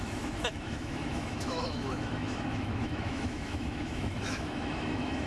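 Steady low rumble of road and engine noise inside a moving vehicle's cabin, with faint voices now and then.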